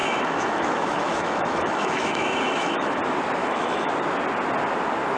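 Steady running noise of an elevated New York City subway train on the steel structure, with a brief high wheel squeal at the start and again about one and a half seconds in.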